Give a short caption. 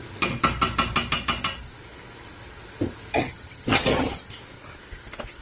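Metal kitchen tongs and utensils clattering against an aluminium pot and roasting tray while lamb shanks are moved into the curry sauce. The sound is a short scraping rustle.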